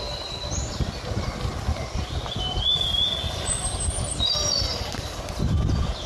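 Wind buffeting the microphone in uneven gusts, with birds chirping and whistling several times over it.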